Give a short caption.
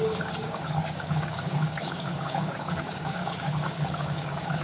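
Gongura chicken curry simmering in an aluminium pot on a gas stove: steady bubbling with scattered faint pops over a low steady hum.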